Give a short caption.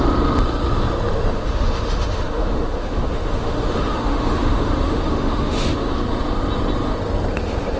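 A car being driven, its engine and road noise making a steady loud rumble.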